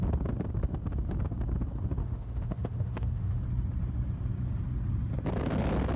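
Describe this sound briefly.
Autogyro engine and propeller running steadily, heard from the open cockpit with wind rushing past.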